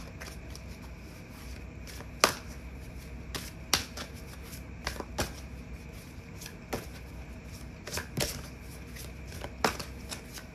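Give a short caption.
A tarot deck being shuffled by hand: an irregular run of soft card slaps and flicks.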